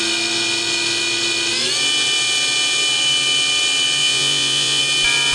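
Electric motor and propeller of a small RC Yak-54 model plane whining, heard from on board, in flight. The pitch rises about one and a half seconds in as the throttle opens, then drops slightly near the end.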